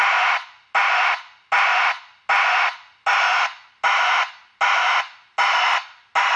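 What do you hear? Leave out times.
Brigade BBS-TEK 107 dB broadband backup alarm sounding its pulsed swoosh.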